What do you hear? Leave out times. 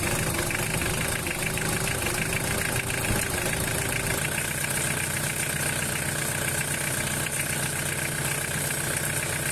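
Mitsubishi 4M40 four-cylinder diesel engine idling steadily while its cooling system is flushed with water.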